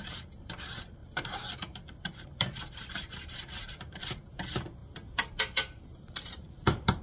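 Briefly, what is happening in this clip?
Metal hopper of a nokedli (spaetzle) maker scraping and clicking back and forth over its perforated steel plate as dough is pressed through into boiling water.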